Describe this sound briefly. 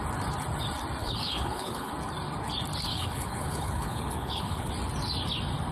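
Small birds chirping in short, scattered high calls.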